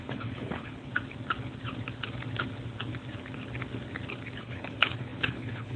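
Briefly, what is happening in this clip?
Small dog chewing with its mouth down at the bedding.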